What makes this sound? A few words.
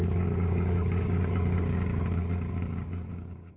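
car engine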